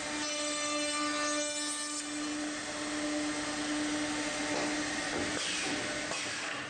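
5-horsepower high-speed router motor of a CNC stair router running with a steady whine while its bit cuts a housing groove into a wooden stair stringer. It fades away near the end.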